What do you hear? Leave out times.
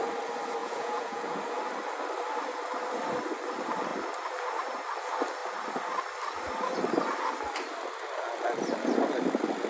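Yamaha YPJ-TC electric-assist bike being ridden: a steady whine from its assist motor over road and wind noise.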